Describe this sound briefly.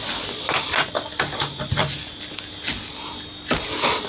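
Handling noise: scattered light clicks and knocks with short rustling noises close to the microphone, a few of the clicks sharper than the rest.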